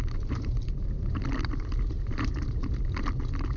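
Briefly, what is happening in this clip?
Chevy Colorado ZR2 pickup driving on a gravel dirt road, heard from inside the cab: a steady, loud low rumble of tyres and drivetrain, with frequent small clicks and rattles throughout.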